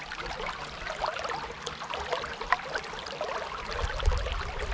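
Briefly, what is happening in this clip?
Dunajec river water rushing, a steady splashing hiss.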